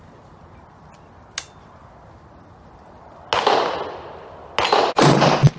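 Rifle gunshots on a covered shooting range, from a .300 Win Mag bolt-action rifle with a muzzle brake and the guns around it. A faint click comes about one and a half seconds in. A sharp report follows about three and a half seconds in and rings out for about a second, then a quick run of three louder reports comes near the end.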